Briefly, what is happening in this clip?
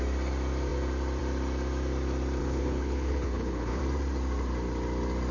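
Viking 130, a Honda-based four-cylinder aircraft engine, idling steadily at one speed.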